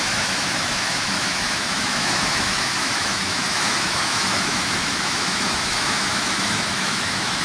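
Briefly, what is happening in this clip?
Tall waterfall falling down a steep rock face, a steady dense rush of water.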